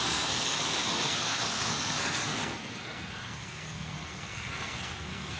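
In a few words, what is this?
bricks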